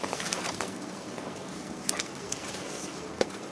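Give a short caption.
Footsteps and leaves brushing as someone walks a garden path through dense plants.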